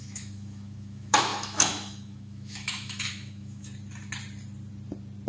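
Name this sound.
knocks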